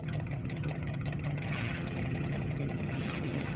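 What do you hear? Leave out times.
GMC 454 big-block V8 running through Cherry Bomb glasspack true-dual exhaust, revved again and again, each rev climbing and falling back to idle.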